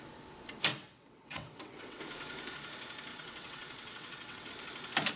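Kenwood KX-1060 cassette deck's piano-key transport: a few loud clunks as a key is pressed, then the tape rewinds at speed with a steady whir and a fast, even ticking. About five seconds in, the counter-memory stop halts the tape at zero with a loud double clunk as the key releases.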